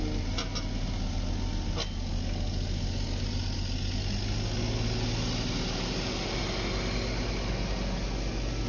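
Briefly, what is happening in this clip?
Kubota U30 mini excavator's diesel engine running steadily while the hydraulics work the boom and arm.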